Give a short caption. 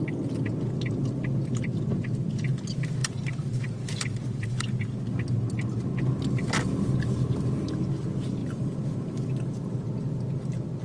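Car engine and tyre noise heard from inside the cabin.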